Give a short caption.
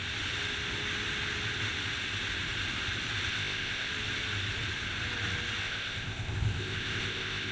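Motorcycle engine accelerating hard.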